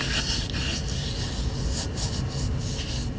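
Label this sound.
rubbing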